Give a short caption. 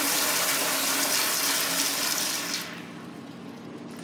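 Eljer toilet flushing on a flushometer valve.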